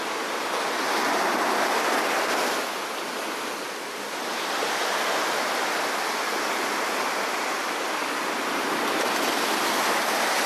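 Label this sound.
ocean waves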